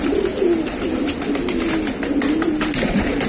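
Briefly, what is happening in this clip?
Domestic pigeons cooing: low, wavering coos one after another, with a few faint clicks.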